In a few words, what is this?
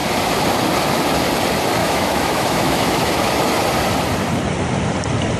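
stream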